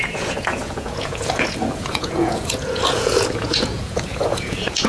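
Yellow Labrador retriever licking and smacking its lips in small irregular wet clicks while nosing at a piece of pork bone too hot to eat.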